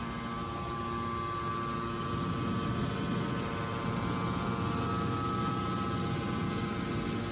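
Hydraulic scrap-metal baler's power unit running: a steady machine hum with a pump whine, the whine growing stronger in the second half and rising slightly in pitch just before the end.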